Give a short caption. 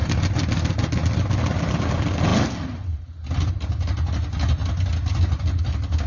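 Corvette V8 running through open headers with a choppy, loping idle from a big camshaft, just after its first start-up following the engine swap.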